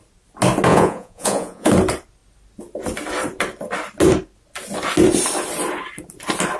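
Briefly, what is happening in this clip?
Small cardboard box pushed about on a laminate floor by a cat: irregular scraping slides and light knocks in short bursts, with brief pauses between.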